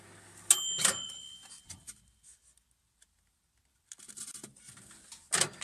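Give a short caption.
Microwave oven running with a low, steady hum that stops and later starts again as the door is opened and shut. There are sharp clicks of the door latch, several with a short metallic ring, and quieter knocks from handling the ceramic microwave kiln inside.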